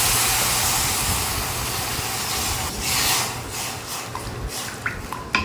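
Water poured from a jug into a hot steel pan of ghee-roasted bansi rava (semolina), hissing loudly as it hits the hot pan; the hiss dies away over about three seconds. A wooden spoon then stirs the wet semolina in the pan, with a few light knocks.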